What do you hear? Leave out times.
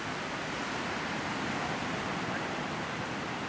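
Steady, even rushing noise with no distinct calls, knocks or other events in it.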